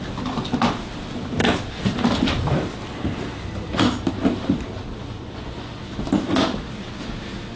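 Scattered sharp knocks and clicks of a hard-shell briefcase being carried, set down and handled as a man sits on a couch, with a quick cluster of clicks about three and a half seconds in and another pair near the end.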